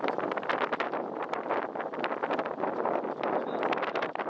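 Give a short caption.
Wind buffeting the phone's microphone: a loud, ragged rushing noise with irregular gusty spikes.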